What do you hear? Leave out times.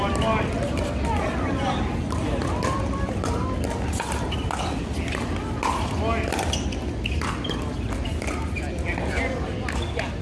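Sharp pops of pickleball paddles striking the hard plastic ball, with ball bounces, coming at irregular intervals over indistinct voices of players.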